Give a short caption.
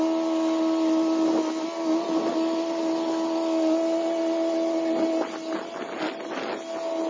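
John Deere 450B bulldozer running hard at high throttle with a steady whine, and a few sharp knocks and cracks along the way.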